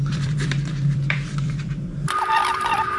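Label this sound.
hum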